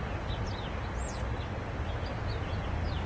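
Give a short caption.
Small songbirds chirping in many quick, short, high calls.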